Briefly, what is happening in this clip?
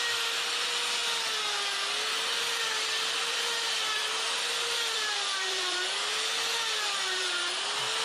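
Handheld rotary tool with a carving bit running at high speed while engraving initials into wood. It makes a steady whine whose pitch dips and recovers again and again as the bit bites into the wood.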